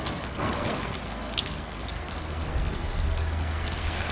rain and melting snow, water drops from the roof on the sidewalk.